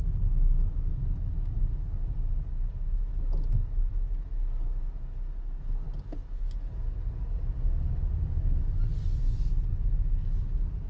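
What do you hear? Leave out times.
A car being driven on a paved road, heard as a steady low rumble of road and wind noise with little higher sound.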